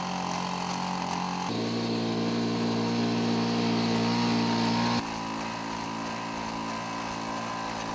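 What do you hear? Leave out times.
Boston Dynamics LS3 legged robot's onboard engine and hydraulic power unit running with a steady drone as it walks. The pitch and level jump at several cuts between shots.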